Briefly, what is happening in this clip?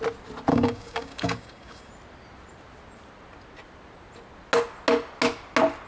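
Hand tool striking and cutting into a peeled log.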